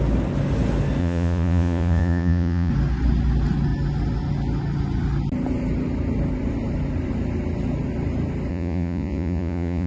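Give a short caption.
An engine running steadily, with a low hum and a hiss over it, most likely the motor pump that feeds the spray hoses.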